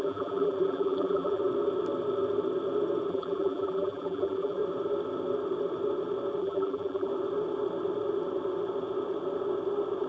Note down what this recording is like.
While I was cooking eggs at home, I had fun when I put a contact microphone on the pan. Dancing eggs beginning at 2:45 mn !